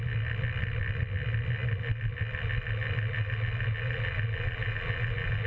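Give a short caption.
Steady wind rush on a bike-mounted GoPro's microphone, with the road bike's tyre rolling on asphalt, from a road bike ridden at speed.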